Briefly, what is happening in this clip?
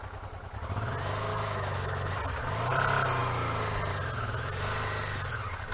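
Honda Deauville's V-twin engine running, its note rising and falling with the throttle.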